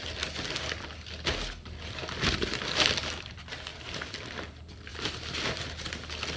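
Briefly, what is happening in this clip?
Newspaper wrapping crinkling and rustling as hands pull it off a wrapped package, the crackle coming and going unevenly.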